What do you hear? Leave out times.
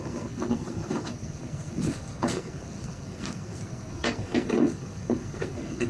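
Metal and plastic office-chair parts being handled and fitted together: scattered light clicks, taps and knocks at irregular intervals, with some soft rubbing between them.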